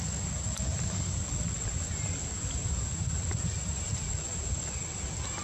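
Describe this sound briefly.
Outdoor background with a steady low rumble and a constant high thin whine.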